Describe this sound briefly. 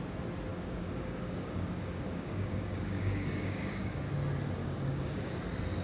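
Kaohsiung MRT Siemens electric metro train starting to pull out of the station: a low rumble.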